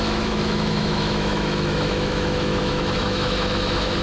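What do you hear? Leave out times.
Aprilia Tuono V4 1100 Factory's V4 engine running under way, with a steady rush of wind underneath.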